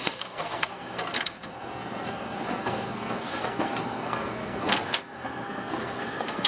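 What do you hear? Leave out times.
Multifunction office copier with a stapling finisher running a copy job: a steady mechanical whir of the paper feed and finisher, with several sharp clicks and clacks.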